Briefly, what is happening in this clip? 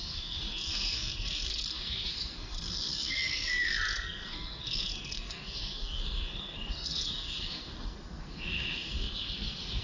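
Birds singing.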